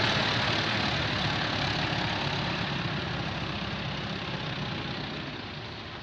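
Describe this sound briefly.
Farm tractor diesel engine working under load as it pushes soil and climbs a dirt heap.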